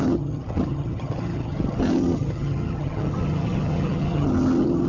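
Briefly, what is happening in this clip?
Dirt bike engine revving up and dropping back as it is ridden hard through the gears, with scattered clatter and knocks from the bike over rough ground.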